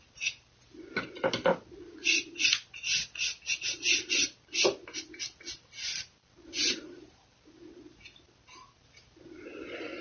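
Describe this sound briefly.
Small paintbrush stroking paint onto a little doll dresser: a faint, irregular series of short brushing rubs.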